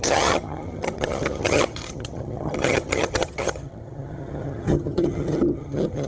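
A steel hole saw with its pilot bit being handled and fitted for drilling, clinking and scraping in a quick string of sharp clicks and rattles. A low rumble with a short hum follows over the last couple of seconds.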